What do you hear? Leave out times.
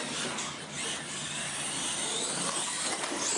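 Radio-controlled monster trucks racing.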